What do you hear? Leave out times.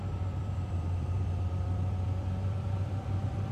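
CAT D6R XL bulldozer's diesel engine running steadily with a deep hum.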